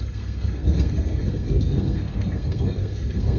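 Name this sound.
thunder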